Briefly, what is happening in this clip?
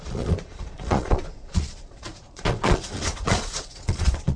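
Trading-card box being opened by hand: the cardboard lid sliding and lifting off, and packs being taken out, in short, irregular knocks, scrapes and rubs.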